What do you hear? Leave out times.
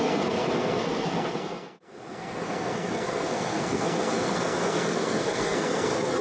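Freight train of container wagons rolling past on the near track: a steady, loud rumble and rattle of steel wheels on the rails.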